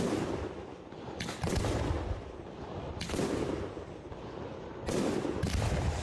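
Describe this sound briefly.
Aerial fireworks launching and bursting.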